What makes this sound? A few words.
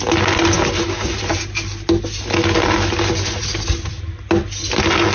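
gym chalk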